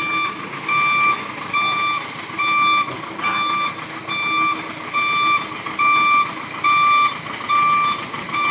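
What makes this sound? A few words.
reversing alarm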